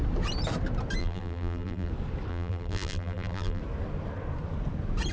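Strong wind rumbling on the microphone aboard a small sailboat in choppy water, with the sound of water sloshing. A few short, sharp high squeaks or splashes stand out, about six of them scattered through.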